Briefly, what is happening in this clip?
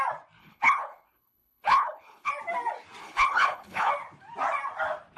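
A dog barking repeatedly.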